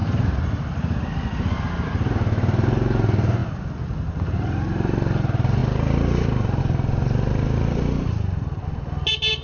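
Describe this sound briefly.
A motorcycle engine running at low road speed, heard from the rider's seat.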